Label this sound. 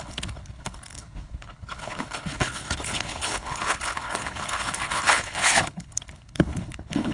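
card pack wrapper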